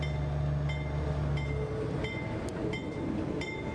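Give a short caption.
Diesel switcher locomotive rumbling past.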